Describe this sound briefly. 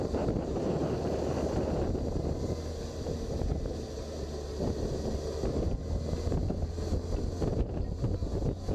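Wind buffeting the microphone of a camera on a moving motorcycle, loud and rumbling, over the steady low drone of the bike's engine at cruising speed.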